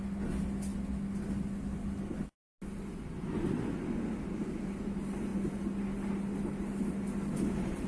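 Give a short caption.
Passenger train running: a steady low rumble with a constant hum and scattered clicks and knocks.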